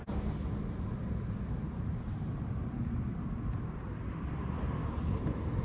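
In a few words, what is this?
ambient noise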